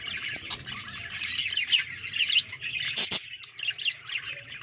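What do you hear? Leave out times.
Budgerigars chirping and chattering.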